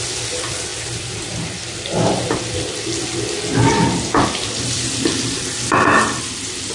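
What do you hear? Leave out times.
Butter sizzling steadily as it melts in a hot pan, the hiss starting as soon as it drops in. A wooden spatula pushes it about, with a few short knocks against the pan.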